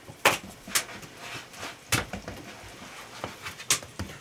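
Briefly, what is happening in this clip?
Dough pies sizzling in hot fat in a cast-iron frying pan as they are laid in one by one, with sharp crackles and pops.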